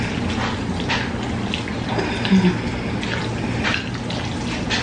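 Chopsticks stirring and lifting saucy black bean noodles in a bowl: a run of wet, sticky squishes and light clicks, over a low steady hum.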